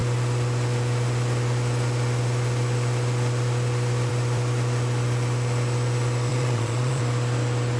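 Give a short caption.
Beechcraft Baron B55's twin piston engines and propellers droning steadily in flight, heard inside the cabin as a loud, constant low hum with steady tones over it.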